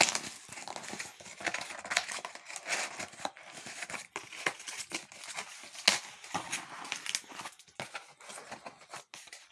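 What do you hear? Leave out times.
A cardboard shipping box being opened by hand and its crumpled paper packing rustled and pulled out.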